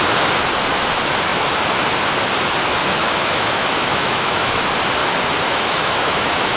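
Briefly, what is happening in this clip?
Steady rush of a mountain headwater stream flowing over rocks: an even hiss of water that shifts slightly in tone a few times.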